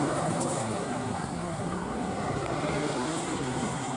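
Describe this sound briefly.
Emergency vehicle on a call: its heavy engine pulls away under acceleration.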